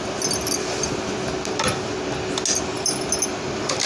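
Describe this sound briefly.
Sewing machine stitching through fabric in two long, steady runs.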